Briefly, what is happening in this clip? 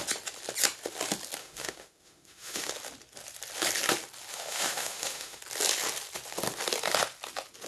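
Packing wrap crinkling and rustling in irregular bursts as items are unwrapped by hand.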